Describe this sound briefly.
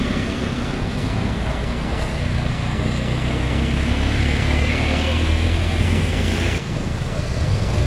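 Vehicles creeping past close by amid a talking crowd.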